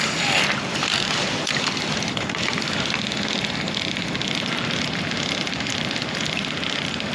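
A few sharp clicks from fishing tackle being handled in a kayak, one loud click about one and a half seconds in and three lighter ones about a second later, over a steady low background of water and wind.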